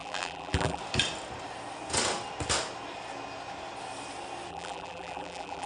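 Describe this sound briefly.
Metal clinks and knocks as a TH350 transmission valve body and its valves are handled during reassembly: the valve, sleeve and spring are picked up and the valve body casting is lifted and turned to work them into the bore.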